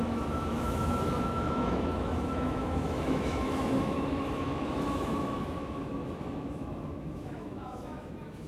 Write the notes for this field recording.
I guess these whistling sounds are caused by train created winds blowing through something flute-like in the tunnel. It's impossible to see but it does correlate with the trains entering and leaving the station. Somewhat eerie. Nobody else seems to pay it any attention though.